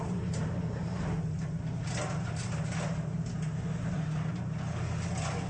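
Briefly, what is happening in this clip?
A crab boat's engine running with a steady low drone, overlaid by repeated sharp knocks and clatter as king crab are handled and tossed about on a metal sorting table.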